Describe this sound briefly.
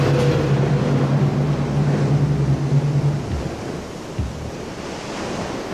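Shallow surf washing and swirling over beach rock in uneven surges.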